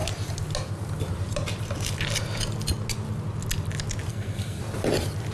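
Knife and metal tongs working on a roasted whole chicken on a wooden cutting board: scattered small clicks and taps, with one louder knock about four and a half seconds in.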